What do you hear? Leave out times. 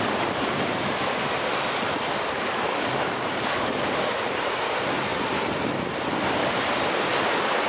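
Small Lake Michigan waves breaking and washing up a sandy beach.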